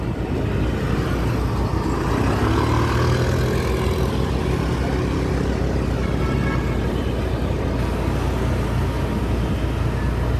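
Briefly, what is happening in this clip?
Steady city street traffic noise: car engines running and passing, with a continuous low rumble.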